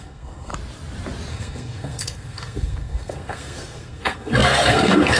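Test flush of a newly installed Toto toilet: a few faint handling clicks, a sharp click of the flush lever about three and a half seconds in, then a rush of water swirling into the bowl that stays loud to the end.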